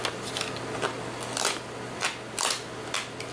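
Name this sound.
sticker on glass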